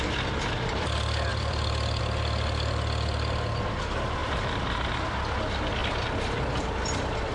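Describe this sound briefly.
Tractor engine idling at a steady pitch.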